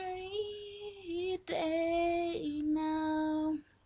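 A woman singing unaccompanied, holding a few long notes that step down in pitch, the voice stopping shortly before the end.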